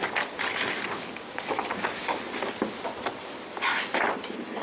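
Paper pages of a hardbound book being leafed through: rustling, with a sharp page flick at the start and two more about three and a half seconds in.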